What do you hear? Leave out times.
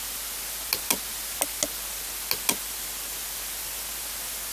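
Computer mouse button clicks: single clicks and quick double-clicks at irregular intervals, over a faint steady hiss.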